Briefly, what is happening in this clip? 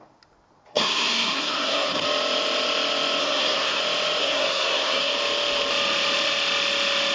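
A 775 DC motor driving a 3D-printed external gear pump while it pumps water.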